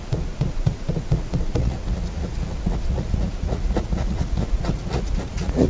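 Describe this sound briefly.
Oil pastel sticks rubbing and scratching on paper as colour is laid in with quick back-and-forth strokes, coming in several spells with quieter stretches between.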